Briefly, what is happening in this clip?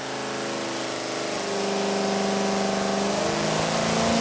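396ci big-block Chevrolet marine engine pulling under load on an engine dyno, exhausting through IMCO Power Flow marine exhaust manifolds, its pitch climbing steadily as it sweeps up through the revs.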